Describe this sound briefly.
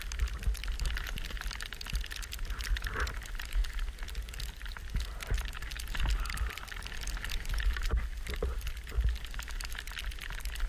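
Skis hissing and scraping over chopped-up snow on a downhill run, with wind buffeting the body-mounted camera's microphone as a low rumble.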